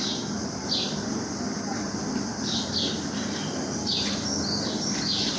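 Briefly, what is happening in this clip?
Small birds chirping: short, high, falling chirps repeated irregularly, over a faint steady hum.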